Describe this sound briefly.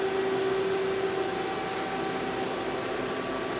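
Steady whirring hum of running machine-shop equipment.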